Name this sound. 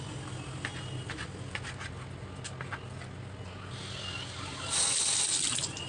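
kitchen knife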